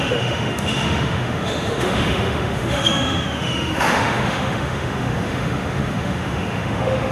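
Ambience of a busy badminton hall between points: court shoes squeak briefly on the floor every so often, with a sharp thud about three and a half seconds in and another near the end.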